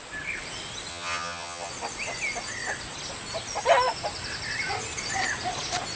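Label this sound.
chicken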